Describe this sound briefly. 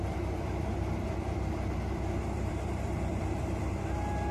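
Motorised paddy thresher and pre-cleaner running steadily at work, a constant mechanical drone and rush of air and grain.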